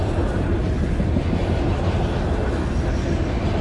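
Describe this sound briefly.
Long freight train of autorack car-carrier railcars rolling steadily past a level crossing, its wheels running continuously on the rails.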